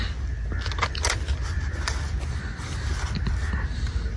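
Sharp metallic clicks of an M4 carbine being handled and readied for firing: two clicks about a second in, the second the loudest, and a fainter one about a second later.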